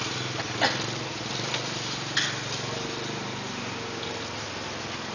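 A small engine running steadily at an even pitch, with a couple of sharp clicks from bowls and utensils being handled about a half and two seconds in.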